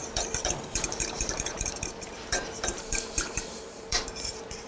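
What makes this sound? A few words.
spoon and bowl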